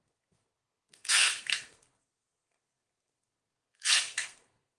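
Homemade cardboard toy shotgun worked by hand: two short scraping strokes of cardboard sliding on cardboard, about three seconds apart, each with a quick double peak.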